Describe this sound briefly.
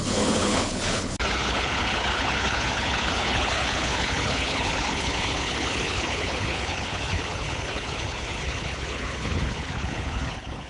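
Truck-wash water spray pounding on a semi-truck's windshield and cab, heard from inside the cab over the low steady hum of the idling diesel engine.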